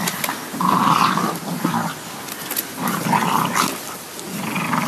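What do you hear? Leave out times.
Continental Bulldog puppies growling in play, in short irregular bursts as they wrestle.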